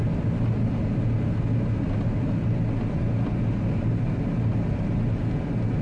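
John Deere combine running steadily under load while threshing winter wheat, heard from inside the cab as a steady low drone.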